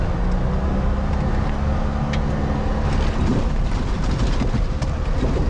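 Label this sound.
car engine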